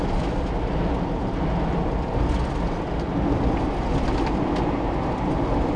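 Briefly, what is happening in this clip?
Cabin road and engine noise of a Suzuki Every kei van cruising on an expressway, a steady rumble and tyre hiss with a few sharp ticks.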